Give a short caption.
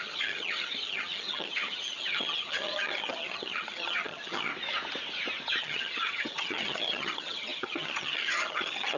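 A large flock of young chickens in a poultry house calling without a break: a dense chorus of many overlapping short, high calls.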